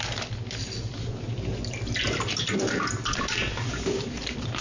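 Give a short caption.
Gloved hands handling slices of raw tuna and plastic food trays: soft rustling and scattered small clicks and taps.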